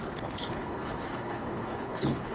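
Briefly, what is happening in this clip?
Power drill driving a screw into old plywood.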